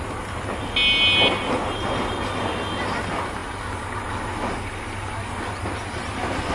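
Steady low outdoor rumble with light wind noise, and a short high-pitched horn toot about a second in.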